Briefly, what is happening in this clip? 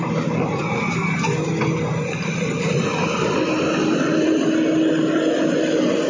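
Bulldozer's diesel engine running as it works, a steady drone whose pitch shifts a little now and then.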